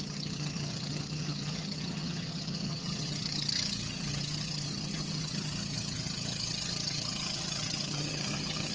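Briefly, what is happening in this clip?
Engine-driven rice threshing machine running steadily: a constant engine drone under an even high rushing noise as rice sheaves are fed into the threshing drum.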